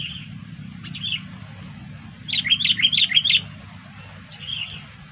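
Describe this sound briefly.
Sooty-headed bulbuls (kutilang) calling.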